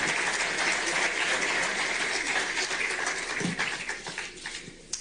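Audience applauding, a dense clapping that fades out near the end.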